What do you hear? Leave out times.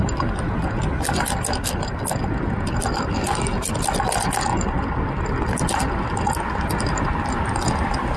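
Steady low road and wind rumble while riding along an asphalt road, with irregular light clicks and rattles that come in clusters several times.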